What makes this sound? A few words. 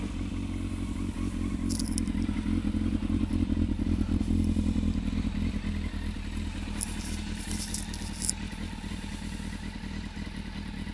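motorcycle engine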